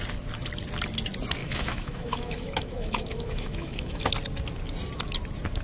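Hands washing raw mutton pieces in water in a steel plate: faint wet squelching and splashing, with many short clicks as the meat is rubbed and squeezed.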